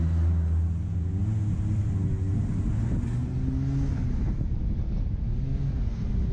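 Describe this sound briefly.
A motor vehicle's engine running under way.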